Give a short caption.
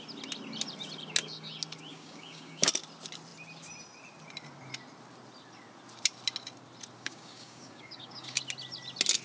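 Small steel parts and pliers clicking and scraping as a cotter pin is reseated to hold the parking-brake lever on a new rear drum brake shoe. The sharp clicks come now and then, with glove and handling rustle between them.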